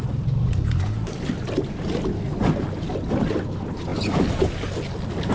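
Water slapping and lapping against a small fishing boat's hull, with wind on the microphone, as a jug line is hauled in by hand over the side. A low steady hum underneath fades about a second in.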